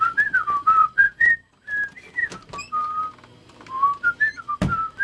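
A person whistling a meandering tune in short gliding notes, with one longer held note about midway and a brief pause before it. Scattered clicks of handling noise run through it, and there is a single heavy thump near the end.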